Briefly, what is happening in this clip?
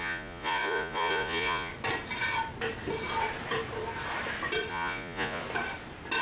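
Steel wheels of a passing grain train's covered hopper cars on the rails: clusters of sharp metallic clicks and clanks that ring on briefly.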